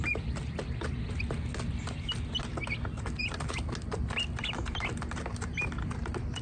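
Month-old chicks pecking feed from the plastic tray of a chick feeder: rapid, irregular clicks of beaks on plastic, with occasional short, high peeps. The chicks are hungry, having gone unfed for hours.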